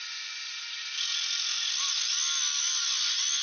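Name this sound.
electric drill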